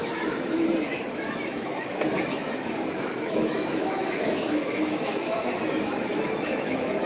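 Busy arcade ambience: a steady, loud hubbub of many voices mixed with the noise of the game machines.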